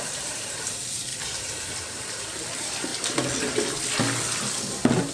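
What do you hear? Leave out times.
Kitchen tap running steadily into a stainless steel sink while a large pot is scrubbed with a sponge under the stream, with a few knocks as the pot is handled in the sink.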